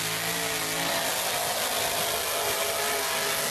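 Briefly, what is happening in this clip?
Engine of a competition pulling vehicle running hard at high revs while it drags a weight sled.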